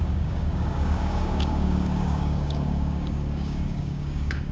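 Low, steady engine hum of a motor vehicle, slowly fading away, with a few light clicks.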